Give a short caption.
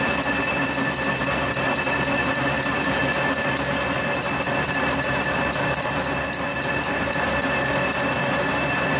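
Keyseat milling attachment running under power, its cutter milling an internal keyway in a blind bore of mild steel in one pass.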